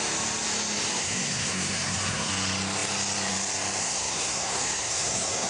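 Pro stock pulling tractor's turbocharged diesel engine running flat out under full load as it drags the pulling sled down the track, a steady low drone that holds its pitch.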